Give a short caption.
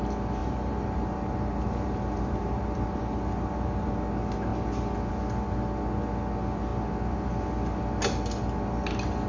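Steady hum of the Sanyo refrigerator's machinery running, with a few sharp metallic clicks and knocks as the sheet-metal control box cover is handled and screwed back on.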